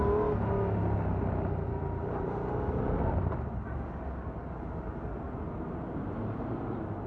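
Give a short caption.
Stock-exhaust 2017 Yamaha MT-07's 689 cc parallel-twin engine running under wind rush, muffled by a microphone in the rider's jacket pocket.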